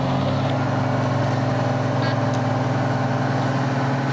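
Steady low drone of an idling engine, with a few faint pops from the burning car about halfway through.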